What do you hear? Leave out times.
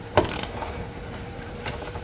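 Several separate metallic clicks and knocks from a hand tool working a bolt on a Honda PCX scooter's engine casing.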